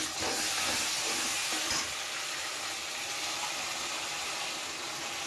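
Loud, steady sizzling hiss as cooked dal and vegetables are ladled into hot mustard oil with fried spices in an iron kadhai. It starts suddenly as the first ladleful hits the oil.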